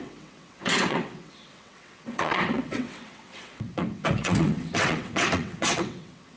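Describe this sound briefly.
Hand tools working screws into a plastic car dashboard: a string of short, irregular clicks and knocks of tool, screw and plastic trim.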